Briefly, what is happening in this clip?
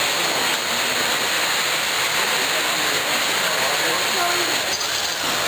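Steady rumbling hiss of O scale model trains running on the layout's track, under indistinct background voices.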